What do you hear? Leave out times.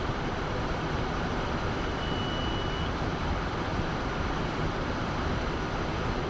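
Steady cockpit noise of a Cessna Citation Bravo in flight: an even rushing of airflow and twin Pratt & Whitney PW530A turbofans.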